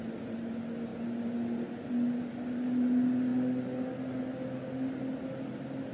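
A steady mechanical hum with a low drone, growing louder about halfway through and then easing off.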